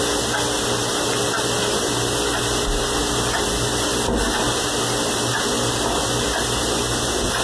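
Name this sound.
ticking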